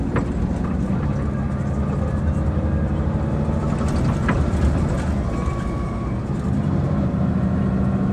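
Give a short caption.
Mercedes-Benz CapaCity articulated bus under way, its OM 457 hLA six-cylinder diesel running and changing pitch as the bus speeds up and slows, with a whine rising and falling above it from its noisy ZF Ecomat 6 HP 602 C automatic gearbox.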